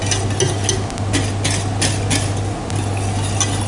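Wire whisk stirring palm sugar and water in a stainless steel saucepan, its tines ticking against the metal in irregular taps, two or three a second, over a low steady hum.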